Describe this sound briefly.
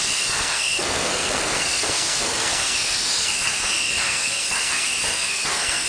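Fireworks display: aerial shells bursting in a dense, unbroken run of crackles and bangs, with a high whistling tone through much of it.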